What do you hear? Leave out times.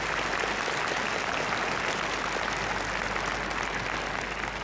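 A large audience applauding.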